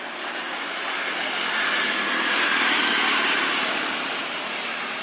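A road vehicle passing by: its noise swells about one and a half seconds in, peaks, then fades away.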